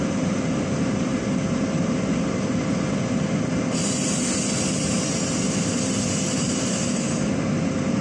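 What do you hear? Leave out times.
Train noise at a station: a steady low rumble with a constant hum.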